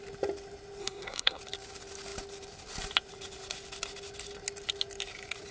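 Thin plastic garbage bag rustling and crinkling in irregular small clicks as it is fitted into a small plastic wastebasket. A faint steady hum runs underneath.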